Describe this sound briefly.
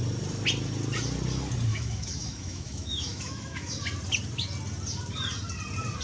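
Mixed songbirds calling in an aviary.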